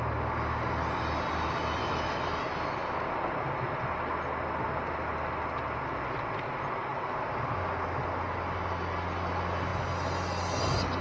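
In-cabin road noise of a GM Vectra 2.0 driving at highway speed on a wet road: steady tyre hiss and a low engine drone, the drone shifting about seven and a half seconds in as the car slows.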